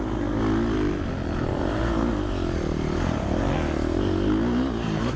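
KTM 450 SX-F single-cylinder four-stroke motocross engine under load in sand, its revs rising and falling over and over as the rider works the throttle through the turns.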